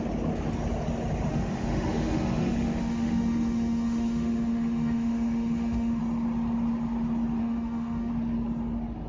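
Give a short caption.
BMW sedan's engine running steadily during a hydrogen carbon-cleaning treatment, with gas from the cleaning machine fed into its intake; a steady low hum sits over the running engine.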